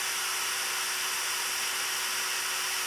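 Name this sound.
CNC router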